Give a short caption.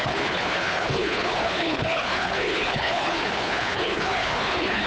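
Basketball being dribbled on a hardwood court under the steady noise of a large arena crowd, many voices talking and shouting at once.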